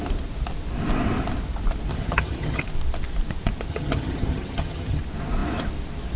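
Small precision screwdriver tightening tiny screws into a plastic scale-model front fork: irregular light clicks and ticks from the tool and the plastic parts being handled.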